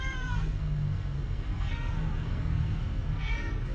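Young domestic cat meowing three times: a long arched meow at the start, then two shorter ones about one and a half and three seconds in. A steady low rumble runs beneath.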